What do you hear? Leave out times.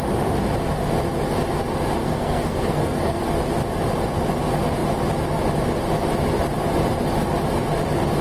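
Third-generation New York City Transit bus 3996 running on the road, heard from on board: a steady rumble of engine and road noise.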